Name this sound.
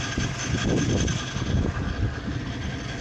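drilling rig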